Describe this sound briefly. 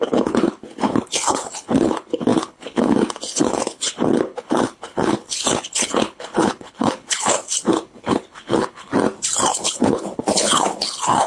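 A person biting and chewing hard, clear ice.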